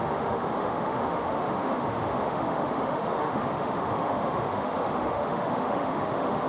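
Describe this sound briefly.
Steady rush of river water running through rapids.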